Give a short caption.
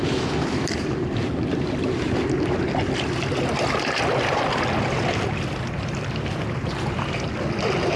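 Spinning reel being cranked slowly, retrieving a bottom rig, with a steady low whir. Wind and water noise swell and fade a few times, and there are a few light clicks.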